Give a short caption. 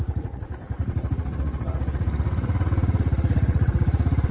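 Royal Enfield Bullet's single-cylinder engine running under way with a fast, even pulse.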